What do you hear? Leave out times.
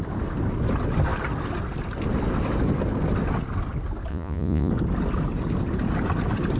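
Wind buffeting the microphone in a steady low rumble, with waves washing against a small boat on open sea.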